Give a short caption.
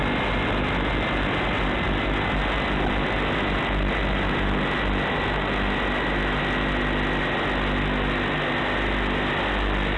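Model airplane's motor and propeller heard from on board the plane: a loud, steady, noisy drone with a faint whine slowly falling in pitch.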